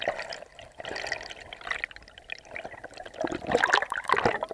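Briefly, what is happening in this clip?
Water rushing and bubbling against an underwater camera's housing as a spearfisher swims up near the surface.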